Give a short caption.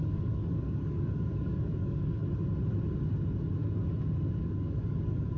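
Boeing 777-200's jet engines spooling up to takeoff thrust, heard from inside the cabin.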